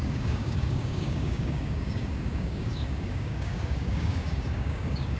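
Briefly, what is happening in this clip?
Norfolk Southern freight train's air horn, led by a GE Dash 9-40CW locomotive.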